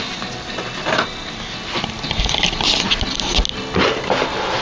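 Handling noise from an air rifle and its cardboard box being moved about: a flurry of light clicks and taps about two and a half seconds in, ending in a dull knock.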